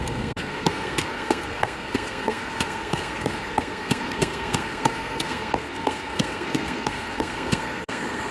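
Wooden pestle pounding in an earthenware mortar, a steady rhythm of about three knocks a second that starts about half a second in and stops near the end, over a steady background hiss.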